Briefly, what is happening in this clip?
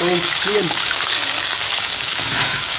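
Whole shrimp deep-frying in a wide wok of hot oil: a steady sizzling hiss.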